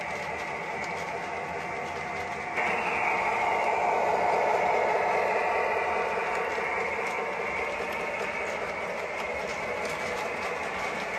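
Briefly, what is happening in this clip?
Lionel O gauge electric train running on three-rail tubular track.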